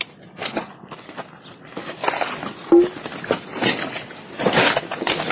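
Footsteps crunching and knocking irregularly over earthquake rubble of broken concrete, wood and sheet metal, with a sharp knock about three seconds in.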